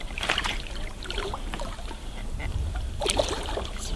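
Water splashing and sloshing against a float tube as a large netted rainbow trout is handled at its side, with sharper splashes about half a second and about three seconds in.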